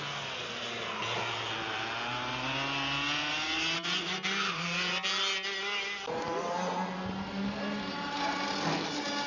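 Racing kart engine running hard, its pitch climbing as it accelerates, with two abrupt jumps in pitch partway through.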